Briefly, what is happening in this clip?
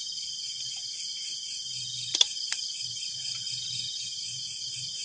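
Night chorus of crickets and other insects, a steady high trilling.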